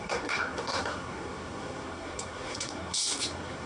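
A few light metallic clinks of a hand wrench against the shock absorber's mounting bolt and the truck's frame in the first second, then a short, harsher scraping burst about three seconds in.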